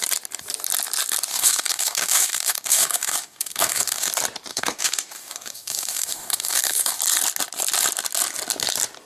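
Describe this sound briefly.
Foil wrappers of Panini Select racing card packs crinkling in the hands and being torn open, a near-constant crackle with a few short breaks.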